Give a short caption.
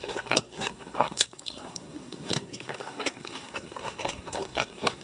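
Close-miked mouth sounds of someone eating spicy pork and kimchi stew: steady wet chewing and crunching with many small smacks and clicks, and a few louder clicks along the way.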